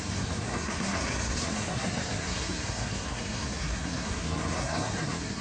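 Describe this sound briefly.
A diesel-hauled freight train approaches and passes.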